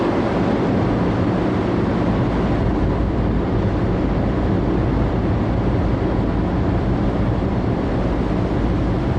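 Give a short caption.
Wind buffeting the microphone on the open deck of a moving cargo ship, over the wash of the sea and a low, steady hum from the ship's engine.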